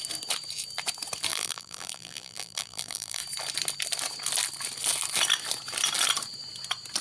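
Clear plastic bag crinkling and tearing as it is worked open by hand, irregular crackles throughout, loudest about a second in and again around four and a half to five and a half seconds in.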